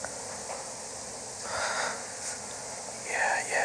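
Soft whispered speech, as in murmured prayer: a brief quiet utterance about two seconds in and a few short syllables near the end, over faint room tone.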